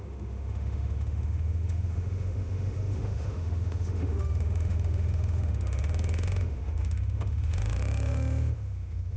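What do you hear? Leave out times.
1944 Willys Jeep's four-cylinder flathead engine running steadily as the Jeep drives along a dirt trail.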